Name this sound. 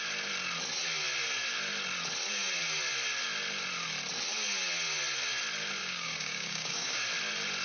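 motorcycle engine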